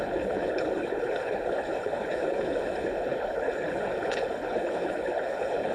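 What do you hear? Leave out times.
Muffled underwater ambience of a swimming pool, heard through a submerged camera.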